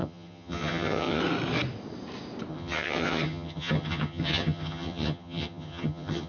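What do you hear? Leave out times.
Woodworking and fitting sounds.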